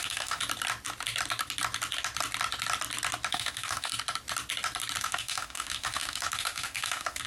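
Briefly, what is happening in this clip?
Continuous fast typing on a custom Alice-layout mechanical keyboard (Tomu Nunu) with lubed, filmed Cherry MX Black linear switches on a top-mounted aluminium plate and GMK keycaps. Keystrokes come thick and fast.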